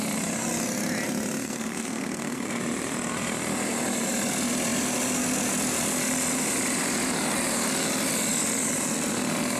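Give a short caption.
Several small racing-kart engines running at speed as a pack of karts goes through the turn. Their high whines rise and fall in pitch as karts pass close by and accelerate away, over a steady lower engine note.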